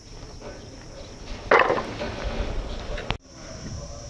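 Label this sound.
impact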